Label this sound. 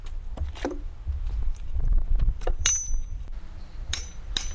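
hammer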